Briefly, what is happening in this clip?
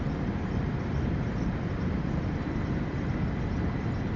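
Steady rushing noise, even throughout, with no separate knocks or clicks and a faint high whistle.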